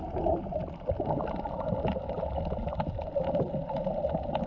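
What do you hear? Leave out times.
Underwater water noise picked up through a camera's waterproof housing: continuous muffled gurgling and sloshing.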